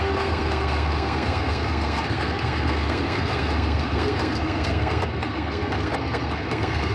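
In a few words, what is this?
train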